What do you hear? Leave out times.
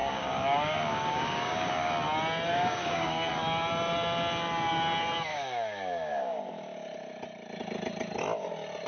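Stihl 070 two-stroke chainsaw running at high revs and cutting into a kapok tree trunk.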